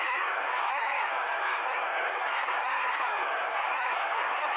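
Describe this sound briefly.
Small cascading woodland stream: water pouring steadily down a rocky gully, an even hiss that holds level throughout.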